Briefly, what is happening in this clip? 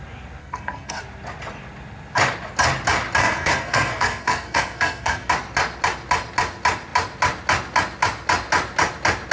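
Hydraulic breaker on a Volvo excavator hammering a rock boulder.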